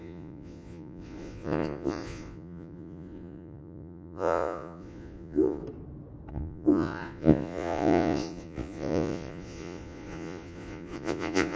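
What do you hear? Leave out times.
Scattered unpacking noises: scissors cutting into a small cardboard box, with scrapes, taps and rustling as the box and packaging are handled, and some breathing from the person doing it.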